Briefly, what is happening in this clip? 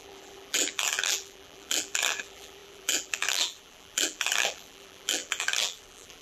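Squid Industries Winter Nautilus balisong trainer being flipped.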